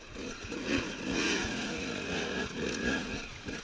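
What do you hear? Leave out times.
KTM EXC enduro motorcycle engine being ridden hard on a dirt race lap, revving up and dropping back over and over, with a couple of sharp knocks.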